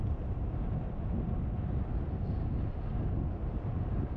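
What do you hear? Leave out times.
Steady wind noise on the microphone of a road cyclist riding at speed, a low rumble with a hiss above it.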